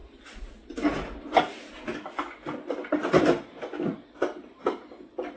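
A kitchen utensil drawer being opened and its contents rummaged through: an irregular run of clattering knocks and rattles of metal and plastic utensils.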